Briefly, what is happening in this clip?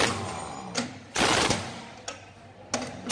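Pneumatic impact wrench hammering on a truck's wheel nuts: long runs of rapid rattling.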